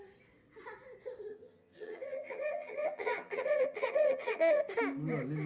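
Baby vocalising loudly in rapid, rhythmic high-pitched bursts, about five a second, starting about two seconds in, somewhere between laughing and fussing; a lower voice joins briefly near the end.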